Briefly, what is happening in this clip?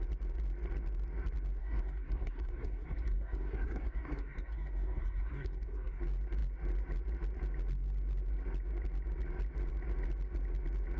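Wind buffeting the microphone of a handlebar-mounted camera on a moving road bike, mixed with road and tyre vibration: a loud, steady rumble.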